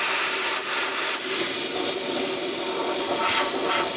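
Compressed-air blow gun blasting against a rusty vehicle frame, a loud, steady hiss of air blowing off loose paint and rust.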